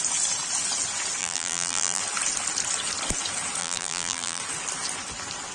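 Battered chicken pieces deep-frying in hot oil on a high flame, the second fry to crisp them: a steady, dense sizzle full of fine crackling, easing a little toward the end.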